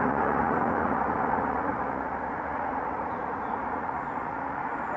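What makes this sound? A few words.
ambient noise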